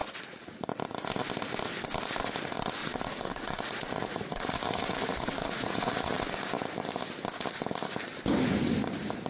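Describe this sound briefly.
A 2,000-cracker bijli ladi, a long string of small firecrackers, going off in a dense, unbroken rapid-fire crackle of small bangs that starts abruptly.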